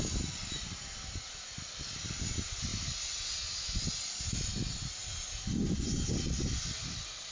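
Wind buffeting a phone's microphone in irregular low rumbling gusts over a steady hiss, the strongest gust about five and a half seconds in.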